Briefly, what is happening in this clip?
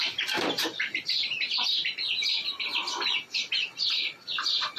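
Young chickens peeping and chirping steadily, many short high calls overlapping, mixed with softer low clucks as they settle on the roost for the night.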